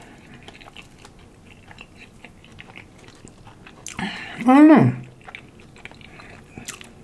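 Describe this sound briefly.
Close-up chewing of a fried corned beef egg roll: soft wet mouth clicks and crunches.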